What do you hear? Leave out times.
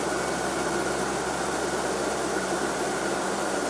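Steady drone of an HC-130 Hercules's four turboprop engines heard inside the flight deck, with a constant high whine over the deep, even rumble.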